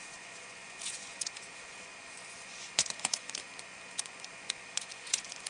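Long natural fingernails clicking and tapping on a surface in irregular sharp taps, a few light ones at first and many from about two and a half seconds in, over a steady hiss.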